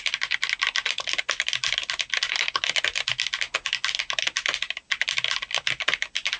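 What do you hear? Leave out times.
Fast, continuous typing on a mechanical keyboard with Akko CS Crystal linear switches under polycarbonate OSA-profile keycaps on a PC plate: a dense, unbroken patter of key clacks.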